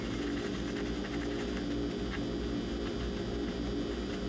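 Steady low electrical hum of workbench equipment, with a faint click about two and a half seconds in.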